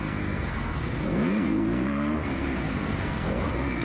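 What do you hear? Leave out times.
2020 Kawasaki KX250 dirt bike's four-stroke single-cylinder engine heard from an onboard camera, revving up and down over and over as the throttle is opened and closed and the gears are changed.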